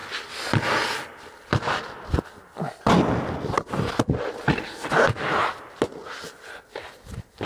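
Basketballs bouncing on a bare concrete floor, sharp knocks coming irregularly about a second apart, each with a short echo off the hard walls of a large empty building.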